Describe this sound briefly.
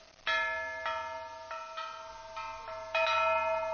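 Large steel lighthouse-shaped wind bell being struck again and again, each strike leaving long ringing tones that blend its three pitches.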